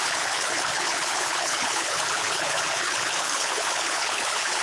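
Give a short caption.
Small, shallow stream flowing over stones, a steady, even rush of water.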